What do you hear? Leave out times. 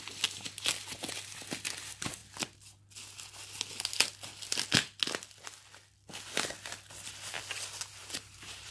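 Plastic bubble wrap being pulled off a box by hand: a dense, crackly crinkling full of small clicks, with a couple of brief pauses.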